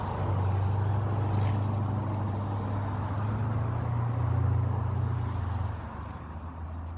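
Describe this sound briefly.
A motor vehicle's engine drone over outdoor background noise.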